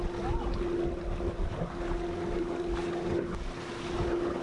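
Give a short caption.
Water rushing and splashing along the hull of a sailboat under way, with wind buffeting the microphone. A steady humming tone runs under the water noise and breaks off briefly a couple of times.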